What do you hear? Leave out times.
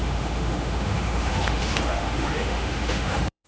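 Diced pumpkin frying in hot oil in a large pot.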